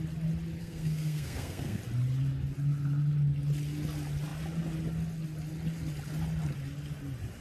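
Engine running steadily. It cuts out briefly about a second in, then comes back at a lower pitch and runs on.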